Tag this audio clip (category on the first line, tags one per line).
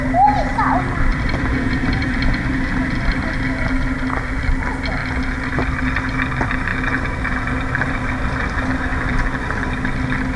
Soundscapes > Nature
weather-data
natural-soundscape
modified-soundscape
raspberry-pi
phenological-recording
Dendrophone
field-recording
alice-holt-forest
artistic-intervention
data-to-sound
soundscape
nature
sound-installation